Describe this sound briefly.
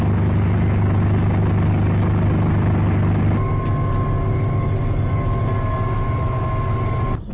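Truck-mounted rotary snow blower's engine running steadily under load as it cuts through deep snow, with a steady high whine joining in later.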